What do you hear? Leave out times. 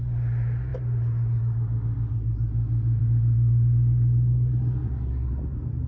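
Dodge Charger R/T's 5.7-litre Hemi V8, heard from inside the cabin.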